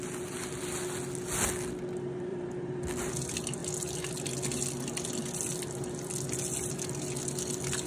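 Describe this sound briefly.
Pot of instant ramen boiling on a stovetop, the water bubbling steadily over a low steady hum.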